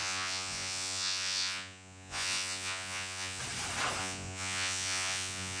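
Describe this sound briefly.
Compressed-air blow gun hissing as it blows water off a washed motorcycle.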